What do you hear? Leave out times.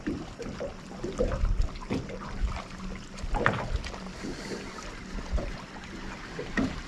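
Small boat on a creek: water slapping and knocking irregularly against the hull, with a few sharp clicks and a faint steady hum underneath.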